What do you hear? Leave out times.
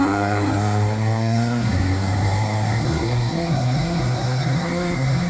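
1995 Mercury 8 hp two-stroke outboard running in forward gear in a test tank, its propeller churning the water.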